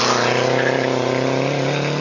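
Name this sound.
rally car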